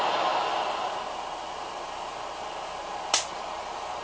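A running Van de Graaff generator under a faint steady hiss, with a single sharp snap a little over three seconds in as a small spark jumps from the charged dome to the grounded discharge bulb.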